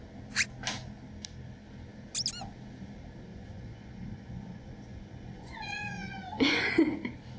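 Ginger tabby kitten crying: a drawn-out meow about five and a half seconds in, then a louder, rougher cry a second later. He cries because he has lost hold of his toy and thinks it is missing. A few light taps come about half a second in.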